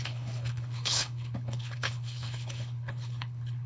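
Sheets of paper rustling and crinkling as paper strips are handled and folded, with a louder rustle about a second in, over a steady low hum.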